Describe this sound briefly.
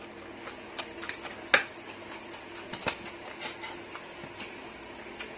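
Close-up eating sounds: crisp lettuce leaves being torn and crunched while chewing.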